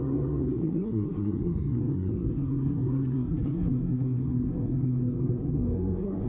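Bored-up Yamaha Aerox scooter's single-cylinder engine running at speed, with wind rush underneath. Its revs drop about a second in, hold steady, then rise slightly near the end.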